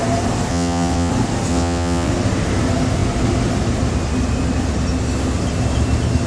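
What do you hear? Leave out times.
Korail 311000-series first-batch electric multiple unit pulling out of the station and running past. Its traction motors whine and rise slowly in pitch as it accelerates, over a steady rumble of wheels on rail.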